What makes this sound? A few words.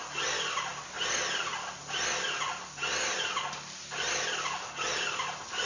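paint sprayer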